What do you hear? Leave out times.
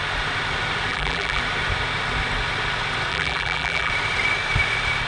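Metal lathe turning a metal shaft.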